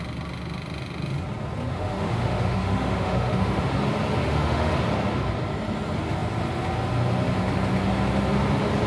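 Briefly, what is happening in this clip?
Diesel engine of a Scania OmniCity single-deck bus heard from inside the saloon while the bus is driven, its note rising and falling as it pulls and eases off. A beastly engine note, sounding healthy.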